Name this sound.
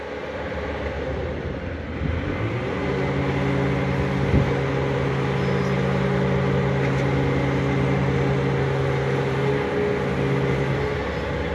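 boat lift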